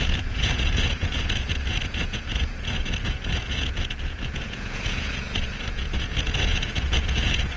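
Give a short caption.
Honda Africa Twin 1100's parallel-twin engine and heavy wind noise on the microphone while riding at road speed.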